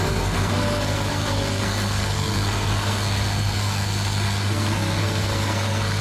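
A steady low hum with an even hiss over it, unchanging throughout, with no distinct strokes or clicks.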